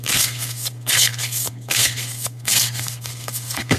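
A deck of tarot cards being shuffled by hand: about four short papery swishes, roughly a second apart.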